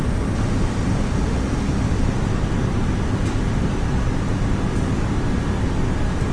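Steady low background rumble, with one faint tap about three and a half seconds in as a finger presses the vending machine's touchscreen.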